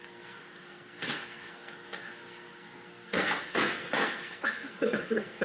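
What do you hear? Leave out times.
Boxing gloves landing punches in sparring.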